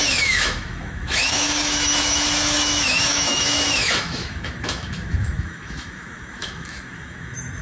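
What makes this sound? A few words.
drill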